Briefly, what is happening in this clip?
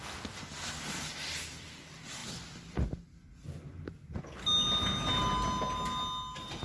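Manually operated doors of an old KONE traction elevator being opened.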